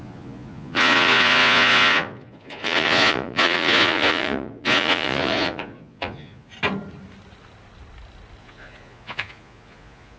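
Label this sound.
power drill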